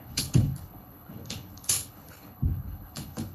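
A few scattered light clicks and taps, with a soft thump about two and a half seconds in, as cutout numbers are pulled off a wall and pressed back onto it.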